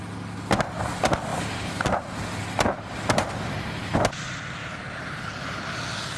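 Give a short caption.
TOS-1A Solntsepyok thermobaric rockets.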